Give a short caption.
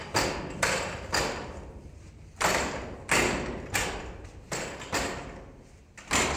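Wing Tsun wooden dummy (mook yan jong) being worked: quick, irregular strings of sharp wooden knocks and thuds as forearms and hands strike its arms and trunk, with short pauses between sequences.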